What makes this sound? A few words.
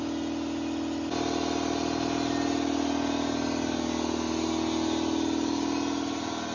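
air compressor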